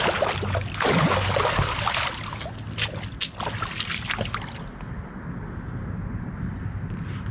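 Water splashing and sloshing against a boat, with a couple of sharp slaps about three seconds in, over the steady low hum of a boat motor running. The splashing dies down about four and a half seconds in, leaving the motor hum.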